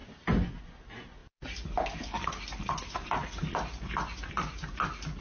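A soft thump, then a dog chewing pieces of raw carrot, crunching about twice a second.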